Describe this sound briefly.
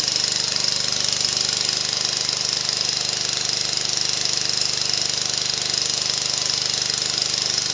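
Briggs & Stratton Model 23 engine running steadily, belt-driving a Hamco 3500-watt generator head.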